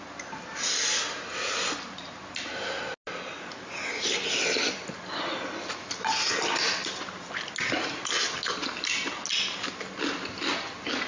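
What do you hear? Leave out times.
Close-miked eating of sundae gukbap, a hot blood-sausage soup: many short wet chewing smacks and a few louder slurps and breaths, with a wooden spoon and chopsticks clicking against the earthenware pot.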